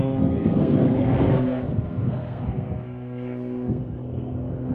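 A propeller aircraft's engine droning at a steady pitch, with wind noise on the microphone for the first couple of seconds.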